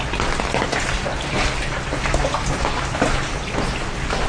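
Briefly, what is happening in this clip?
Rain falling on an umbrella held overhead: a steady light patter, with four louder single drops striking the canopy.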